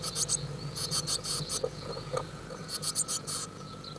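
Blue tit chicks in a nest box giving thin, high-pitched chirping calls in three quick bursts of rapid notes, with a light knock about two seconds in.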